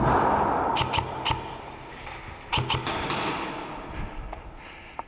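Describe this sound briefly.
Airsoft gunfire.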